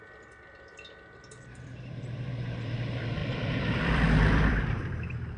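A motor vehicle drives past: its engine note and road noise swell to a peak about four seconds in, then fade away.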